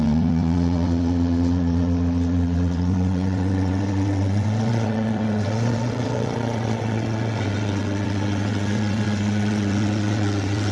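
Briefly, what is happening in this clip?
Alvis Saladin armoured car's Rolls-Royce B80 straight-eight petrol engine driving off.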